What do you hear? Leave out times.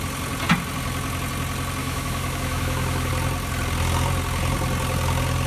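An engine idling steadily with an even, unchanging hum.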